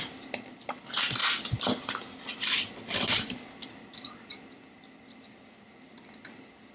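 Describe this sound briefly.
Small scissors cutting green paper.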